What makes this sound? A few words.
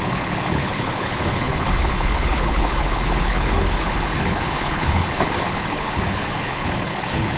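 truck engine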